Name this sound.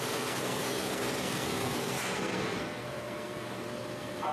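pressure washer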